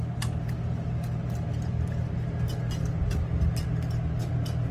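Wire whisk beating egg batter in a bowl: irregular light clicks and scrapes of the wires against the bowl, over a steady low hum.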